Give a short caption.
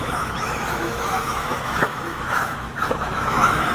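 Several 1/8-scale electric RC buggies racing on a dirt track: a steady whirr of their motors and tyres on the dirt, with a few sharp knocks.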